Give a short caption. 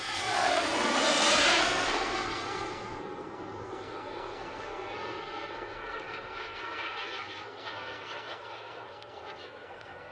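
Turbine engine of a radio-controlled Mirage 2000C scale model jet whining as the jet makes two fly-by passes, the sound swelling and sweeping in pitch with each pass.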